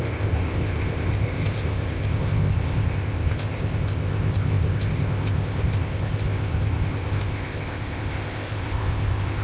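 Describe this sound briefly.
City road traffic.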